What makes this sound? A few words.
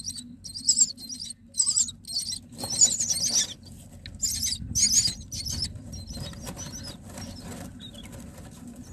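myna chicks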